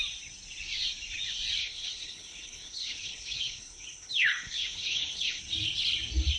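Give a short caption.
Woodland birds chirping in many short calls over a steady high hiss.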